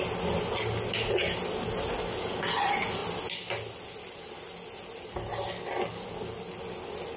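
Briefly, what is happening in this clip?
Sliced onions and ginger sizzling in hot coconut oil, sautéed toward translucent.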